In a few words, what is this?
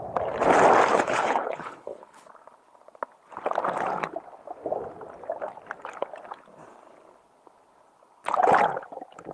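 water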